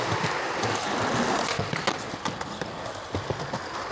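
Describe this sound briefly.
Skateboard wheels rolling on concrete.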